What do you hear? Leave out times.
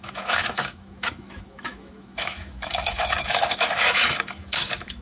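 Hard 3D-printed plastic pieces being handled and moved.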